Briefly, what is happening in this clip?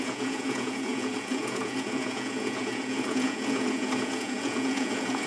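HG One conical-burr coffee grinder grinding a 17 g dose of coffee beans: a steady grinding hum.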